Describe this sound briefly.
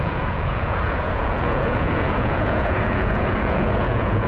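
F-15 taking off in full afterburner, its twin Pratt & Whitney F100 turbofans a loud, steady rumble that fades slowly as it climbs away.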